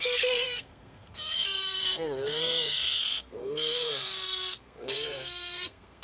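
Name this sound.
otter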